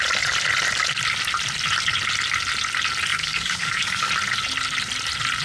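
Hot oil sizzling and crackling steadily as bananas deep-fry in a wok, a dense hiss full of fine pops.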